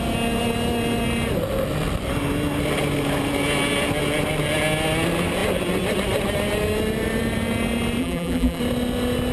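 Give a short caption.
BMB KF2 125 cc two-stroke kart engine at racing speed, heard from onboard, its pitch climbing and dropping over and over as the kart accelerates out of corners and slows into them.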